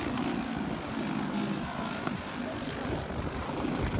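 Several racing go-kart engines, Briggs & Stratton Animal four-stroke singles, running at speed as the pack laps, with one kart passing close near the end.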